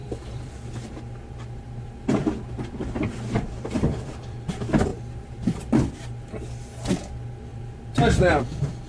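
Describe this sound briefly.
Knocks, thumps and scuffs of heavy cardboard card boxes being handled and moved, over a steady electrical hum.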